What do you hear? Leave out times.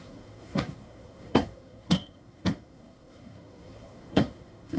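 Cardboard egg crates from a dubia roach colony being knocked against a container to shake the roaches off.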